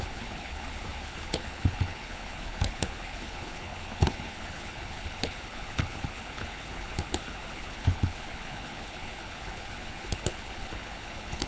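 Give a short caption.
Computer mouse clicks and occasional keyboard presses, short and irregular, over a faint steady hiss.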